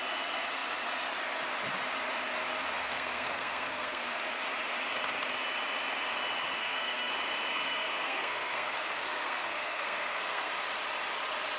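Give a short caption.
Chainsaw running steadily as its chain cuts into the wood of a bonsai trunk, sending out chips, without a break.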